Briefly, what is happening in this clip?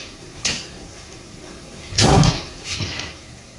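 Golden retriever moving on a hardwood floor, its body and claws scuffling as it gets up and settles again.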